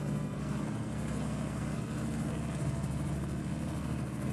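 Enstrom F-28C helicopter running on the ground with its rotors turning: the turbocharged Lycoming four-cylinder piston engine and rotor give a steady, even drone. It starts abruptly at the very beginning.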